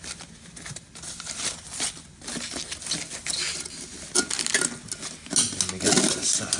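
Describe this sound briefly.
Paper liners rustling and crinkling as nested non-stick camping pots are unpacked, with a few sharp clanks of the pots knocking together.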